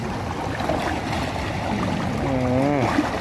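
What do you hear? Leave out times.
Shallow seawater washing and splashing over rocks as a person wades through it.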